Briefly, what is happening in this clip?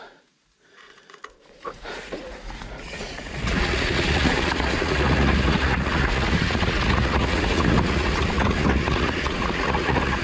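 Wind noise on the microphone and the rolling noise of a Trek Farley fat bike riding a trail.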